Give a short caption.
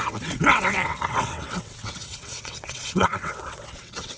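A person's voice growling and snarling like an animal, with a laugh, for a T. rex puppet mauling a platypus puppet.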